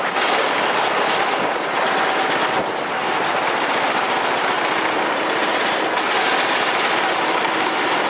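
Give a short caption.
Go-kart engine running hard with a loud, dense rattling drone, its pitch rising and falling as it speeds up and slows.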